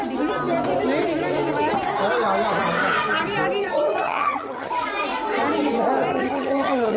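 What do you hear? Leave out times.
Many people talking at once: a steady chatter of overlapping voices, with no one voice standing out.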